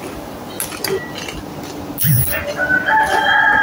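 A rooster crowing faintly: one long crow starting a little past halfway in, just after a brief crunch.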